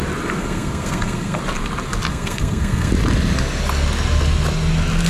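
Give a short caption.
Honda Super Cub C125's air-cooled single-cylinder engine running on the road, its note rising and falling with speed.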